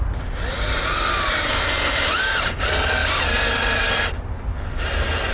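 Cordless drill/driver driving a screw into a light's mounting bracket on a fiberglass boat pulpit. The motor runs for about four seconds with its pitch rising and falling and a brief break midway, then gives one short burst near the end.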